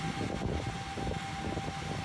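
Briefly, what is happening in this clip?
Tractor pulling a multi-row planter across a field: a steady drone of engine and machinery with a constant high whine, and irregular low rumbling.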